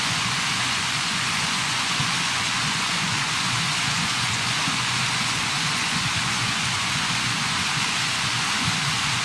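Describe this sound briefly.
River rapids rushing, a steady, even hiss of fast water with no breaks.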